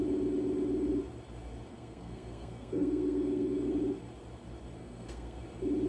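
Facebook video-call ringing tone on the caller's side: a low two-note ring that sounds three times, each lasting about a second, roughly every three seconds, over a steady low hum.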